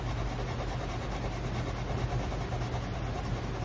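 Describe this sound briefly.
Fine nib of a Kaweco AL Sport fountain pen scratching lightly back and forth on a Hobonichi planner page, scribbling a small ink swatch, over a low steady hum.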